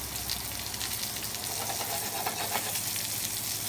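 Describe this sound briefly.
A cornflake-crumbed plaice fillet frying in oil and butter in a pan, sizzling steadily with scattered small crackles.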